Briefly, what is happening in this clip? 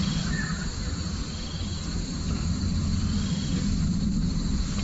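Insects trilling in a steady high drone.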